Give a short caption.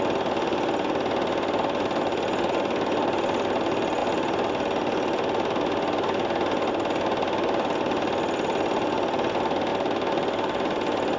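Film projector running steadily, its motor and film mechanism making an even, unchanging mechanical clatter.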